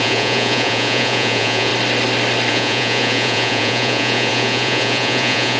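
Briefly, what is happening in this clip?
Saltwater aquarium equipment running: a steady low electric hum from the circulation pumps over a constant hiss of moving water and bubbles.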